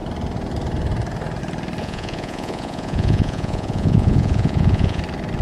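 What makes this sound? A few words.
engine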